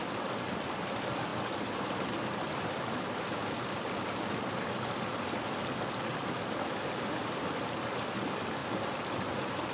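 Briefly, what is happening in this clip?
Mountain stream rushing over and between boulders in a short cascade: a steady, unbroken water rush.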